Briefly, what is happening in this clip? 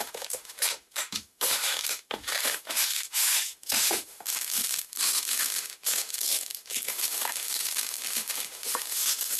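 Paper lid and plastic packaging of an instant yakisoba tub being torn and handled.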